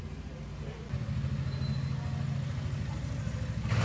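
A steady low rumble that grows louder about a second in.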